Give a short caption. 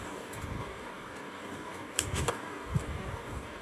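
Knife slicing through a steamed, chilled roll of taro leaves layered with gram-flour paste.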